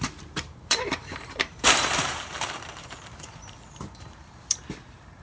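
Scattered knocks and clicks from footsteps and a chain-link gate being passed through, with a brief noisy burst about one and a half seconds in.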